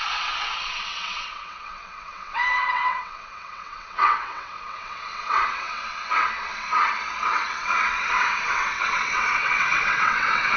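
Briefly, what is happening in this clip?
Sound chips in OO-gauge model steam locomotives.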